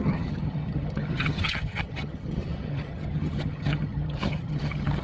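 Rusty mooring chain and a plastic pulley block being handled with gloved hands: a scatter of short clinks and scrapes, several in quick succession about one to one and a half seconds in and more near the end, over a steady low rumble.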